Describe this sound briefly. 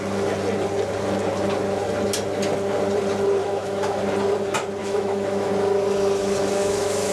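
Mobile column still for distilling wine into eau-de-vie, running: a steady mechanical hum with a hiss over it.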